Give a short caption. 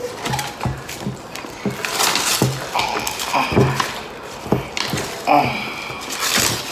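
Wet glue-and-Tide slime being squeezed and kneaded by hand in a glass bowl: irregular squelches and sticky popping clicks, with a few short child vocal sounds in between.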